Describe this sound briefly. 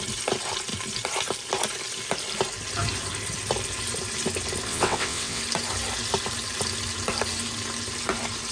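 Onions sizzling in hot oil in an Instant Pot's stainless steel inner pot on sauté mode, with a spoon clicking and scraping against the pot as they are stirred.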